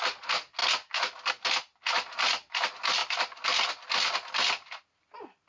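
Nerf Raider CS-35 pump-action foam-dart blaster being handled and worked: a quick run of hard plastic clicks and rattles, about three or four a second, then a short pause and one last click near the end.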